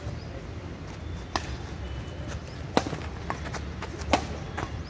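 Badminton rackets striking a shuttlecock in a doubles rally: three sharp hits about a second and a half apart, the middle one loudest, over a steady low rumble.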